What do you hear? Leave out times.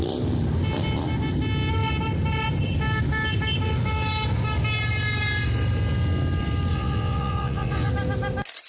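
Motorcycle engines rumbling as a group of bikes rides past.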